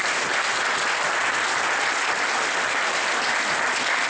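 Audience applauding steadily, greeting a performer's entrance on stage.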